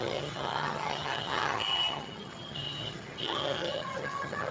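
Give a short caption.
Crowd of marching women protesters chanting slogans, with long shouted calls that fall away at their ends.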